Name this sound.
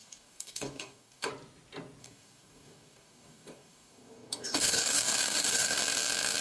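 milling machine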